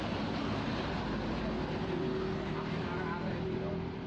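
Motor vehicles passing close on the road: a loud, steady rush of tyre and engine noise, with an engine note coming through more clearly in the second half.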